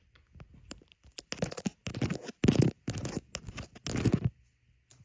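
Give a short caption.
Long fingernails tapping rapidly on hard surfaces (tile floor, plastic phone case, stone countertop) in fast clicking runs.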